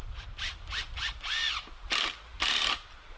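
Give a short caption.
Power drill driving screws into a tree trunk in several short bursts.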